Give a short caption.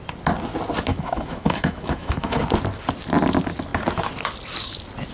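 Cardboard box being worked open with a small key instead of a box cutter: irregular tearing, scraping and crinkling of cardboard, tape and plastic, with scattered sharp clicks.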